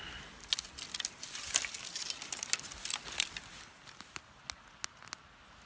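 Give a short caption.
Dry twigs and leaf litter crunching and snapping underfoot in a run of irregular cracks. Later there are fewer, fainter pops: wood burning with a crackle in a small perforated wood-burning camp stove.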